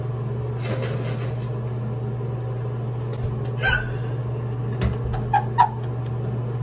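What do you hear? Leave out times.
A steady low hum.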